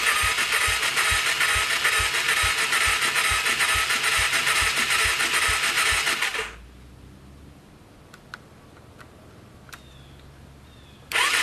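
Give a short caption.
Suzuki DR250SE's electric starter cranking the cold single-cylinder engine, choke on, in five separate bursts with a regular chugging pulse.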